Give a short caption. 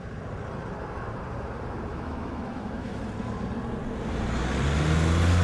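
Town-street traffic.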